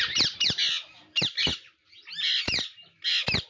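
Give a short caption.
Indian ringneck parakeets squawking.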